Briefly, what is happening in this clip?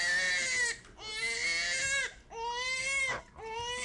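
A baby crying.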